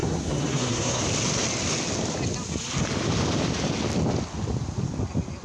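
Small sea waves breaking and washing up the beach, with wind buffeting the microphone.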